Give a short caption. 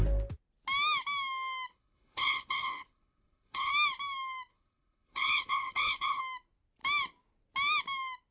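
Squeaky rubber dog toy squeezed over and over.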